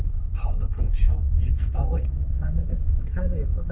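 Steady low rumble of engine and road noise inside a moving car's cabin, with a man's voice talking over it.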